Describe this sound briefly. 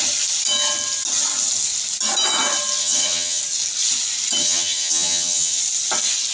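Okra, tomato, garlic and green chillies sizzling in oil in a kadhai while a flat spatula stirs them.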